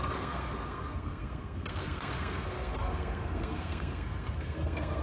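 Badminton rally: a series of sharp cracks of rackets striking a feather shuttlecock, roughly one every second, over a steady low hum.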